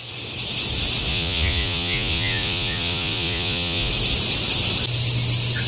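Outdoor insect chorus: a steady, even high-pitched buzz of insects, with a few faint short chirps early on.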